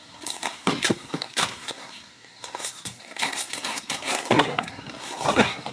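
Things being handled and set down: an irregular run of knocks and thuds with rustling between them, the loudest thuds about half a second in and twice near the end.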